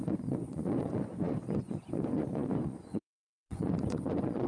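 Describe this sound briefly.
Wind buffeting the microphone.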